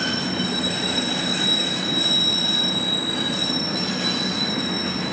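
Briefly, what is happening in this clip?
Class 37 diesel locomotives, their English Electric V12 engines running with a steady low drone, as the train moves slowly past.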